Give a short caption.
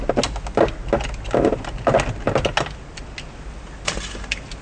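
Hex driver clicking and knocking as it works the fasteners out from under the armrest of a plastic car door trim panel, in scattered sharp taps.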